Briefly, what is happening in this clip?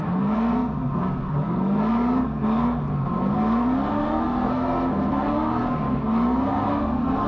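C5 Corvette's LS1 V8 engine pulling away and running at moderate revs.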